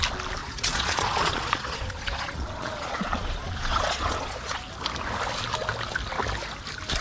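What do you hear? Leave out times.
Hands sloshing and splashing through shallow, muddy water among rice stubble, in many quick, irregular splashes, over a low steady rumble.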